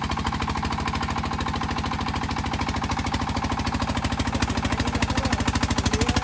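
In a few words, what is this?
diesel engine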